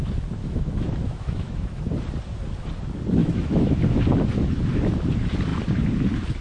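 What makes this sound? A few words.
wind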